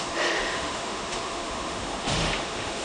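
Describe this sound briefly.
A car door shutting.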